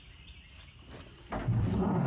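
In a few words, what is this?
handling noise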